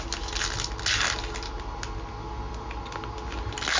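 Foil wrapper of a trading-card pack crinkling and tearing open by hand, with a louder rip about a second in and a stronger one near the end.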